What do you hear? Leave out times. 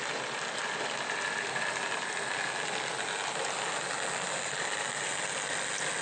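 Model railway train running past on the track: a steady rattle of the wagons' wheels over the rails with a few faint clicks.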